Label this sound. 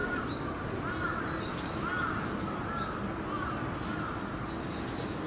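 wolf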